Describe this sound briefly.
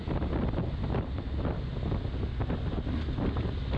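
BMW R 1250 GS boxer-twin engine running under way in fourth gear, with wind buffeting on the microphone.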